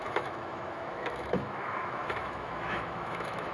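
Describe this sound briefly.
Grease gun pumping grease into the track adjuster of a Bobcat E50 mini excavator, tensioning the track.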